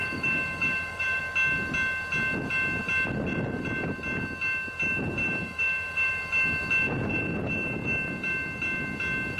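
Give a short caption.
Railroad grade-crossing bell ringing with an even, steady pulse while a diesel freight locomotive rumbles by.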